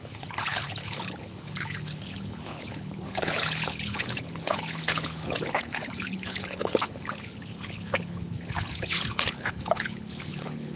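Shallow stream water sloshing and trickling, with a string of small, irregular splashes.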